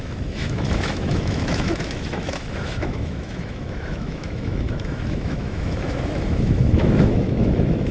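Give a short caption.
Wind rushing over a helmet-mounted camera as a downhill mountain bike descends a rocky dirt trail.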